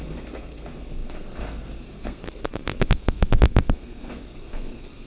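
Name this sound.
clicks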